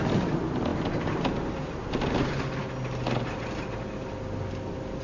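Inside a city route bus while riding: a steady engine and road hum with short rattles and knocks from the cabin, and a thin steady whine coming in about halfway through.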